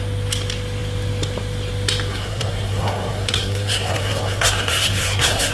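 Small irregular plastic clicks and scrapes as the flathead screw cap on the end of a rechargeable hand warmer is twisted and worked loose by hand, over a low steady hum.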